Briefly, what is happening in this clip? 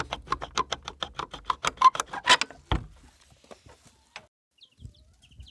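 Young chicks peeping in a long run of short high cheeps.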